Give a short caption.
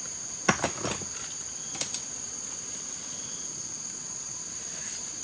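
Steady high-pitched insect drone, with scattered crackles of dry bamboo leaves and bamboo shoots being handled and trodden on.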